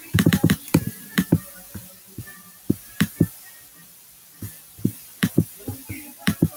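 Computer mouse clicking: a dozen or so separate sharp clicks, irregularly spaced, some in quick pairs.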